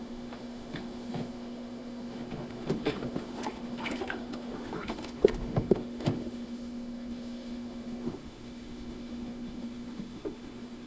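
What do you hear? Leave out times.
Water sloshing and splashing in an aquarium sump as a flow pump is lowered in and positioned by hand.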